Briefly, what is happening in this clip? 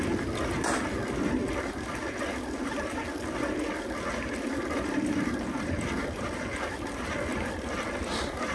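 Steady rolling noise of a bicycle being ridden on asphalt, with a few sharp clicks from the bike.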